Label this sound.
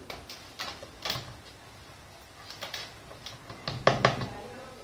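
parrot tapping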